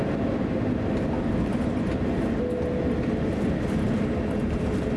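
Cabin noise of an Airbus A350-900 taxiing: a steady low rumble from its Rolls-Royce Trent XWB engines at taxi power and the landing gear rolling over the taxiway, with a faint steady hum coming in about halfway through.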